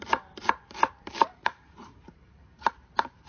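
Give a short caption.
Chef's knife slicing red onions on a round wooden chopping board.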